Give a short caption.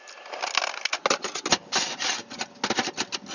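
Metalworking on thin sheet steel.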